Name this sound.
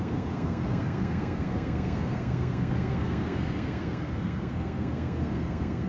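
ocean waves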